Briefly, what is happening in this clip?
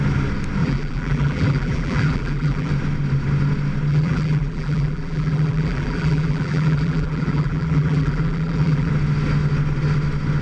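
Vehicle engine droning steadily at cruising speed, with a constant low hum, mixed with wind and road noise as picked up by a camera mounted on the hood.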